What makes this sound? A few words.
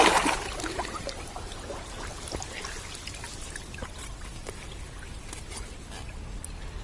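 water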